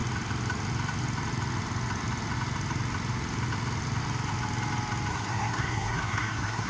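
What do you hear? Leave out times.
Two Cub Cadet garden tractor engines running together at a steady, even pace under load, pulling on a double tree hitch.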